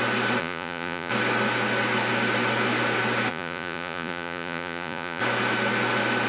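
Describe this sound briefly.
Metal lathe running steadily, its spindle turning a 12L14 steel bar while an insert cutting tool faces off the bar's end. The sound is an even machine whine with one clear high tone held steady.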